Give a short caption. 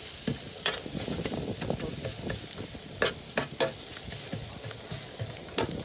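Leafy greens sizzling as they are stir-fried in a large shallow wok. A metal spatula scrapes and knocks against the pan again and again at an irregular pace.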